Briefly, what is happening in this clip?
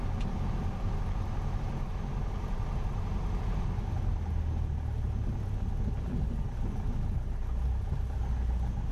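Piper PA-28's piston engine and propeller running steadily at low taxi power, a continuous low drone heard from inside the cockpit with slight swells in level.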